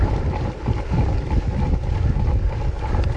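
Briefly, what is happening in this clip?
Wind buffeting the microphone of a camera on a bicycle ridden at race speed, over steady tyre and drivetrain noise, with a thin steady whine underneath.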